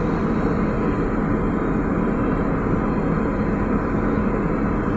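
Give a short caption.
Steady hum and noise inside the cabin of a Trolza-5275.05 Optima trolleybus, standing or creeping in traffic.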